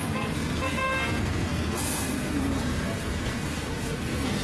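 Steady low background rumble, with a short pitched toot about a second in.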